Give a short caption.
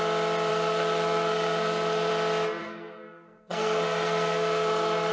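Ice hockey goal horn sounding a steady, low, many-toned note in two long blasts.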